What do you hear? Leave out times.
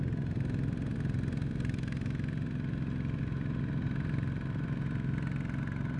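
Tractor's diesel engine running steadily under load.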